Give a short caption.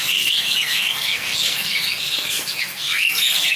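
A chorus of many small birds chirping at once: a continuous tangle of short, high notes with no pause.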